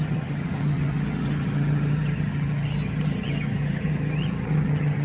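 Birds chirping: several quick, high whistles that sweep downward, plus a few short chirps, over a steady low hum.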